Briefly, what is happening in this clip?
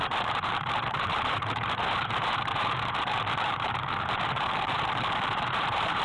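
Wind rushing steadily over a helmet camera's microphone, a loud, even rush with no break.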